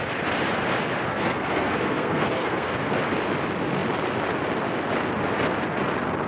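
Steady, loud rush of wind buffeting the microphone of a camera held by a rider on a moving motorcycle.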